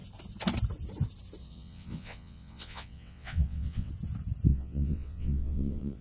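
Inside a slowly moving car: faint clicks at first, then from about halfway an uneven low rumble with bumps, typical of tyres rolling over a paved drive.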